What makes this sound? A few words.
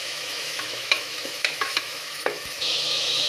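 frying food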